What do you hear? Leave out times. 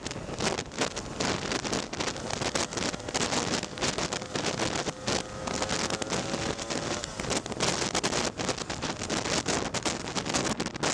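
Wind buffeting hard on the microphone of a Lambretta scooter riding at road speed, with its two-stroke engine running underneath, its pitch slowly rising a couple of times.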